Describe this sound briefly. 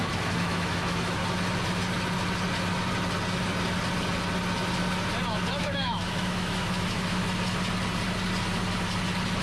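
International 1086 tractor's six-cylinder diesel running steadily under load, powering a New Idea 486 round baler.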